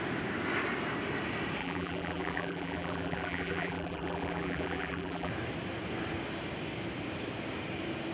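Boeing 777's twin jet engines running as the airliner taxis, a steady rushing roar that eases slightly over the seconds.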